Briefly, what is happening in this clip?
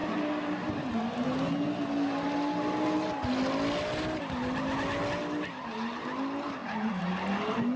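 A rally car's engine held at high revs while it spins its tyres in smoke, with tyre squeal. The revs dip briefly and climb back several times.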